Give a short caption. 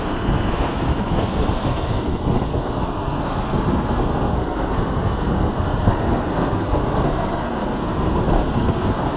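Ocean surf breaking and washing up the beach, a steady loud rush without pause, with wind rumbling on the microphone.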